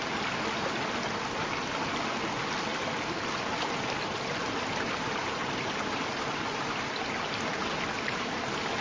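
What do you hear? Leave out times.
Water of the Shoilo Propat waterfall rushing in a steady, unbroken stream.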